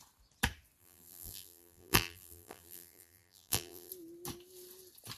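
Digging tool striking dry, stony soil five times, roughly a second or a second and a half apart, the second strike the loudest. A faint held tone sounds twice in the middle.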